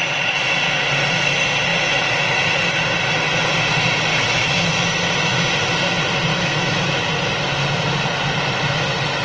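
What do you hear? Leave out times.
Jet engines of an easyJet Airbus A320-family airliner running at idle as it waits to line up: a steady whine made of several high tones over a low hum.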